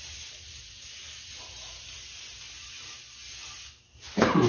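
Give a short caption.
Aerosol can of oven cleaner spraying degreaser onto a greasy engine block, a steady hiss with a few light knocks.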